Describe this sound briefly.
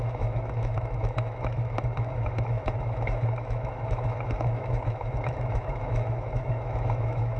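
Bicycle rolling along a concrete sidewalk, picked up through a handlebar-mounted GoPro Hero 4: a steady low rumble of tyres and frame vibration, with frequent small clicks and knocks from the pavement.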